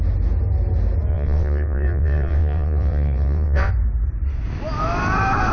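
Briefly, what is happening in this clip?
Slingshot reverse-bungee ride launching.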